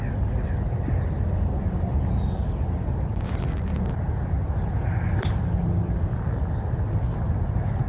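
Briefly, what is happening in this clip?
A golf club striking through bunker sand.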